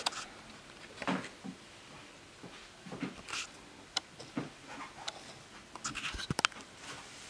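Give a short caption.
Sheets of paper being handled.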